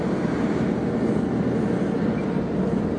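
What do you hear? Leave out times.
Car engine running with road noise, heard from inside the cabin while driving slowly.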